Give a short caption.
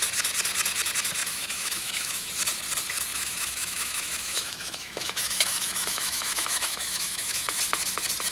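Sandpaper rubbed in quick back-and-forth strokes across the flat of a Victorinox chef's knife blade, polishing out scratches left by improper whetstone sharpening.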